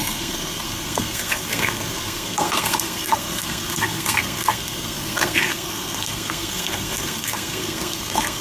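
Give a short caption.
A spoon stirring a thick egg and cornstarch marinade in a bowl, with irregular small clinks and scrapes against the bowl's side.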